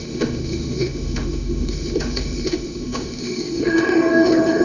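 Vinyl record surface noise: scattered faint clicks and crackle over a low hum from the lead-in groove. About four seconds in, church chimes start ringing the opening notes of a carol, several bell tones sounding at once and louder than the crackle.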